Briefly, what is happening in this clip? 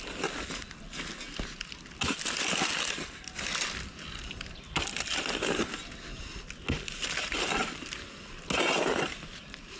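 Short-handled hoe (farua) chopping into dry, stony soil.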